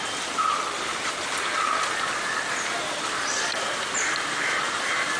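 Birds calling over a steady outdoor hiss: a short note repeated about once a second, with fuller calls and a few brief high chirps in the second half.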